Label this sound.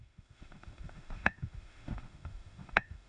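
footsteps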